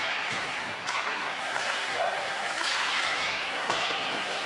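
Ice hockey game sound: a few sharp clacks and thuds, typical of sticks, puck and boards, over a steady hiss of rink noise.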